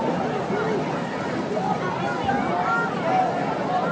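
Crowd at a football stadium: many distant voices talking and calling out at once, a steady murmur with no single voice standing out.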